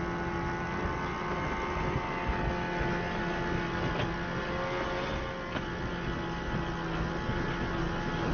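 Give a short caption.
Low wind and water rumble.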